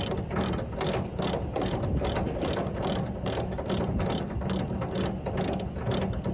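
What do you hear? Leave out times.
Ratchet chain binder being worked to tighten a tie-down chain, its pawl clicking over a steady low rumble.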